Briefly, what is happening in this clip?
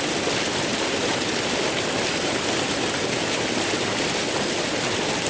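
Steady rush of water.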